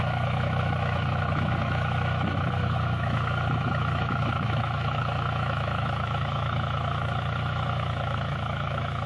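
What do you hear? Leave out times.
Swaraj 735 FE tractor's three-cylinder diesel engine working under load as it pulls a reversible plough.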